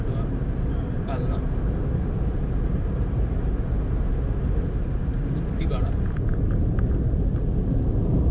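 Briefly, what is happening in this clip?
Steady low road and engine rumble inside a moving car's cabin.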